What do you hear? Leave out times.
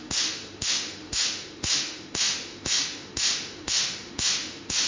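Picosecond Q-switched Nd:YAG laser handpiece firing pulses into black test paper.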